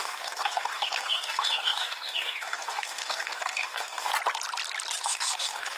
Lokovec, Čepovan, Slovenia - Bird Sound Recordings (Heavy and Emotional Male Discussion)
Sound recordings of different species of birds. I caught them just in the moment, while they were having emotionally strong discussion, thanks to a lady, which had just landed to a tree, where there was a birdhouse and inside of it was nicely filled with bird food.
TASCAM DR-100 MKIII
Micro USI
The recorder and microphones were nicely placed on the window sill so that birds could be recorded at the closest possible distance.
Slovenija, 10 July 2020